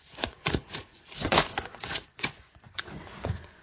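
A deck of tarot cards being shuffled by hand, making an irregular run of quick papery flicks and snaps.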